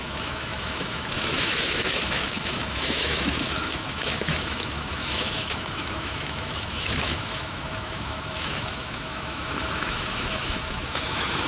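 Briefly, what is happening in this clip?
Dry leaves and brush rustling in several short bursts over a faint steady hiss.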